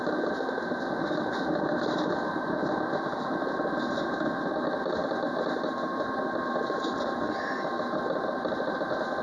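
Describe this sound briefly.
Alstom Citadis Dualis tram-train running between stops, heard from the cab: a steady running drone with thin steady whine tones and frequent light clicks and rattles.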